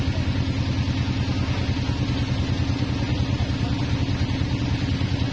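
Engine driving a band sawmill running steadily with a fast, even pulse, the saw turning without cutting.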